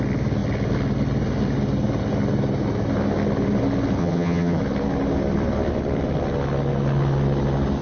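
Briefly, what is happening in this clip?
Turbine helicopter running on the ground with its rotor beating rapidly and steadily.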